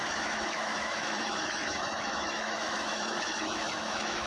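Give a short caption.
BDS MAB 1300 magnetic drilling machine running steadily while drilling a 255 mm diameter hole in a pipe.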